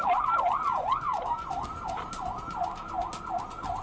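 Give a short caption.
Police patrol car siren in a fast yelp.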